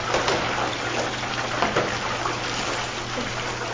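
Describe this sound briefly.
Karaage frying in a deep fryer.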